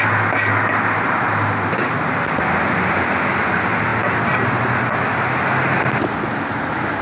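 Sparse light clicks and taps of a knife working on a small cutting board, with faint scraping, over a steady outdoor hiss. A faint low hum in the background stops about six seconds in.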